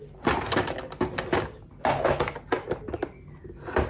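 Handling noise: irregular clicks, taps and thunks of objects being moved about, with the sharpest knocks about half a second in, about two seconds in and near the end.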